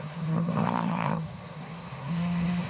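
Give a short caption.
Heavy diesel engine of a loaded dump truck running hard under load, its pitch rising and falling as it is revved up and down.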